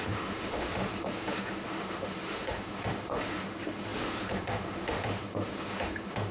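Wooden spoon stirring a thick stew in a pot, with irregular scrapes and knocks of the spoon against the pot, one sharper knock about three seconds in. A steady low hum runs underneath.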